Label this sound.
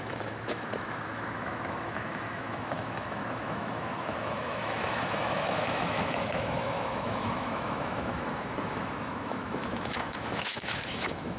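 car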